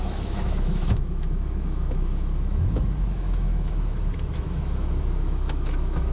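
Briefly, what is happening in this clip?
1983 Toyota Corolla KE70's 1.3-litre carburetted four-cylinder engine running steadily while driving.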